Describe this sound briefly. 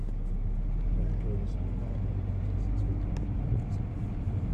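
Wind buffeting the microphone as a steady low rumble, with passing road traffic.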